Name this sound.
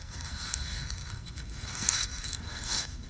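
rustling leaves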